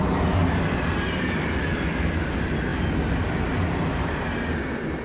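A steady rushing noise that swells in and slowly fades, with a faint high tone gliding gradually downward in pitch.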